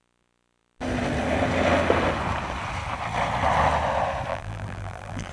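Silence, then about a second in a rally car on a gravel stage cuts in abruptly: engine running hard with the rush of tyres on loose gravel, loudest at first and dropping off after about four seconds as the car pulls away up the hill.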